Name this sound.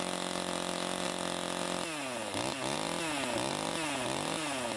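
chainsaw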